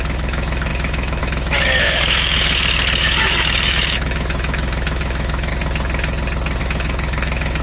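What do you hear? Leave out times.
Tractor engine running steadily at idle.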